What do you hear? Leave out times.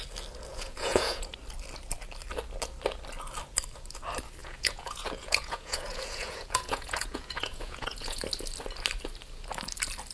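Close-miked crunchy bites and chewing of a breaded, deep-fried chicken cutlet, a dense run of crisp crackles with a few louder crunches along the way.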